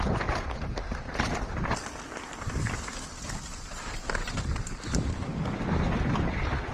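Wind buffeting the microphone over the rattle, knocks and tyre noise of a downhill mountain bike being ridden down a dirt course.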